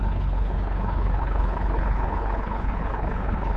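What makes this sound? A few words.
wind noise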